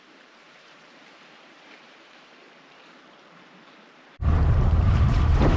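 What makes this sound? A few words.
wind noise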